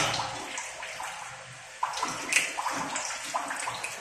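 Water in a concrete storage tank splashing and lapping as hands work at a brass float valve below the surface, with small irregular splashes and a sudden louder stretch a little over one and a half seconds in.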